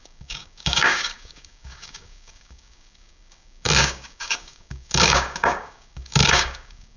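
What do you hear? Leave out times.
Chef's knife chopping raw potato and red onion on a wooden cutting board.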